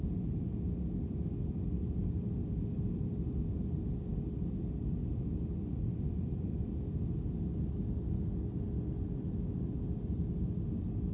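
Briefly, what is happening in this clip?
Jet airliner cabin noise in flight: a steady low rumble of engines and airflow with a constant hum on top.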